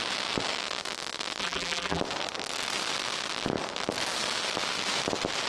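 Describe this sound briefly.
PyroProdukt 7-16 Crackling Crossette firework battery (400 g) firing: a string of sharp launch reports at short regular intervals over continuous dense crackling from the splitting stars.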